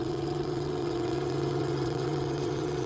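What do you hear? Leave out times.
Antique Farmall tractor engine running steadily under load as it pulls a weight-transfer sled, its pitch holding level.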